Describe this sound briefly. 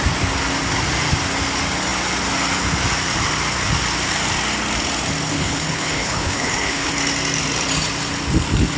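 Steady engine drone with a constant hiss under it.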